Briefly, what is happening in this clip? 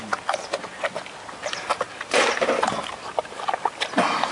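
Brown bear eating grapes.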